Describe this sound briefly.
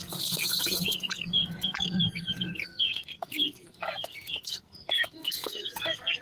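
A group of grey francolin chicks giving short, high peeping calls in quick, overlapping succession, with sharp little taps from pecking at the feed and soil.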